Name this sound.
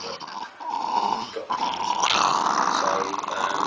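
dog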